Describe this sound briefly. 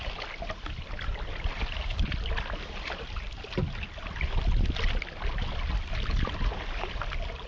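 Water lapping and splashing against a moving kayak's hull, with wind rumbling on the microphone.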